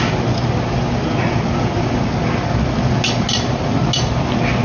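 Light clinks of a metal spatula against dishes while food is served: one just after the start, then three close together near the end, over a faint steady hum.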